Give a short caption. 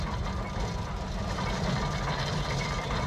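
Antique belt-driven stationary hay baler running while being fed hay, together with its drive engine working steadily. The sound is a dense, even mechanical rumble with a faint steady whine.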